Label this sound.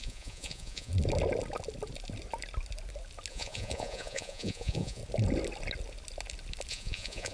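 water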